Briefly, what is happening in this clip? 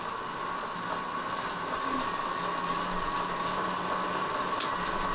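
Pedal-driven bike generator spinning with a steady whirr and a high whine as electrical load is dialled onto it through a pulse width modulator.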